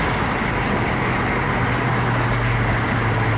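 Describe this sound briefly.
Muffled underwater gurgling of lake water with scattered knocks.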